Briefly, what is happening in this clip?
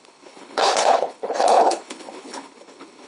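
A small cardboard figure box being opened by hand.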